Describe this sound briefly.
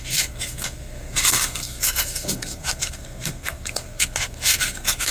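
Folded paper units of a 3D origami model rustling and scraping as they are pressed and slid into one another by hand.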